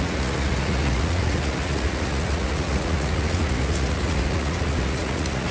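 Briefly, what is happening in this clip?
Heavy tropical rain falling on paving and open ground: a dense, steady hiss. Under it, gusts of wind rumble unevenly on the microphone.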